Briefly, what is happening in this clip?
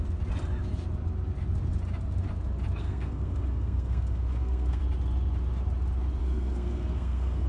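Cabin drone of an intercity bus under way at highway speed.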